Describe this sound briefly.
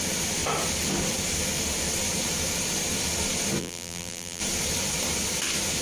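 Steady hissing sizzle of meat and spice paste frying in a pan on a gas stove.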